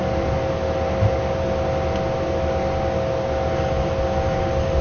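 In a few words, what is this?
water splash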